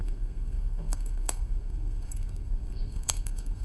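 A falcon tearing at quail meat on a leather glove: scattered small clicks and snips of beak on flesh, with two sharper clicks about a second and a half and three seconds in.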